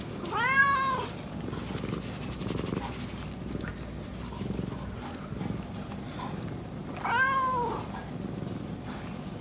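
A domestic cat meows twice, once about half a second in and again about seven and a half seconds in, each a short call that rises and falls in pitch, with a steady low purr underneath.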